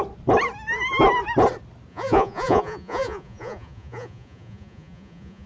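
Dogs barking and baying: a run of about a dozen short barks, some with a rising-and-falling yelp, that stops about three and a half seconds in.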